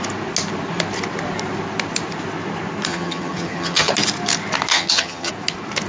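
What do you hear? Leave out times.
Hands handling small plastic packaging and a clear plastic pouch.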